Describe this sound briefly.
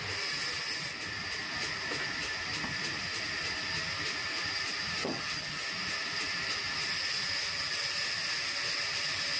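Large vertical band saw running and ripping through a heavy timber beam: a steady hissing whine with strong high tones.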